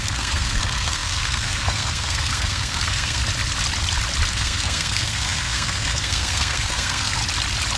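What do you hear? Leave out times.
Small cascade of water pouring steadily onto sand, a continuous splashing flow.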